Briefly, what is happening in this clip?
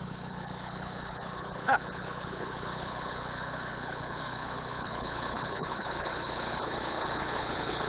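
Woodland Mills HM122 portable bandsaw mill running steadily as its saw head travels along a log, cutting boards.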